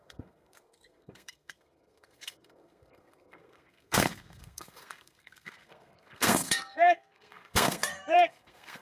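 Gunshots from a competitor's pistol and rifle, three loud reports about a second or two apart, starting about halfway through. After the later two shots, struck steel targets clang and ring, each ring swelling and fading.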